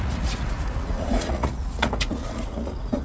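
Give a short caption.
Irregular metal clicks and knocks of hand tools and parts being worked while a rear axle shaft is taken off the axle housing, over a steady low rumble.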